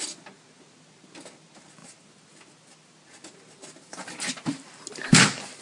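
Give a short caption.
A hairless cat's claws scrabbling and rustling as it clambers on a mirror frame, with a few faint ticks and knocks.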